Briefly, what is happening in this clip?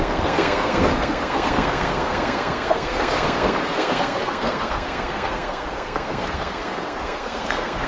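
River water rushing through a shallow riffle around a canoe's bow, a steady noisy wash, with a few brief knocks now and then.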